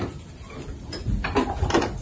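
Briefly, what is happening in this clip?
Two church bells being set swinging by hand: scattered knocks and creaks from their wooden headstocks and fittings.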